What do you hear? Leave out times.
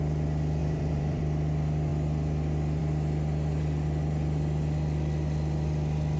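Wood-Mizer LT40 Wide sawmill's engine running steadily.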